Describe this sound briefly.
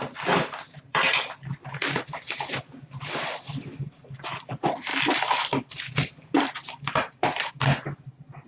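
A box of hockey card packs being torn open and its packs pulled out and set down on a glass counter: a string of irregular rustling, crinkling and tearing of wrapper and cardboard, with a few sharp taps.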